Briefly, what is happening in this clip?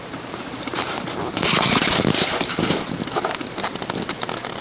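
Light clicking and pattering on a tiled floor as cats and a live crab move about.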